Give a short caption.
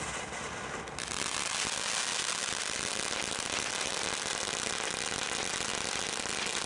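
Ground fountain firework spraying sparks.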